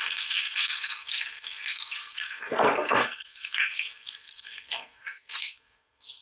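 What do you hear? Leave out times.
Scrambled eggs sizzling and crackling in hot oil in a nonstick frying pan while being stirred with a silicone spatula.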